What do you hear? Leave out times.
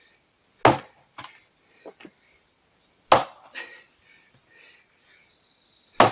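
Lighter splitting axe chopping the edges off a log of year-old firewood.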